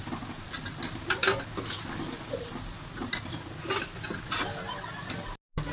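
Metal slotted spoon clinking and scraping against an iron karahi as fried urad dal vadas are lifted out of hot oil: irregular light clicks and taps over a faint sizzle of the frying oil. The clinks stop near the end.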